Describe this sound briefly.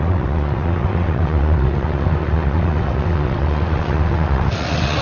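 Vehicle noise in a parking lot: a steady low rumble.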